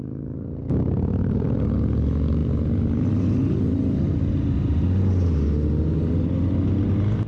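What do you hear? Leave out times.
A motorcycle engine runs at low speed over wind noise.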